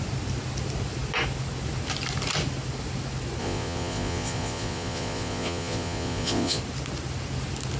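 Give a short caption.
Small sharp plastic clicks and taps from handling a glue stick and a plastic scoop.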